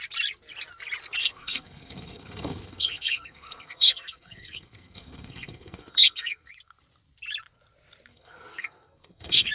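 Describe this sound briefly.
Budgerigars chattering.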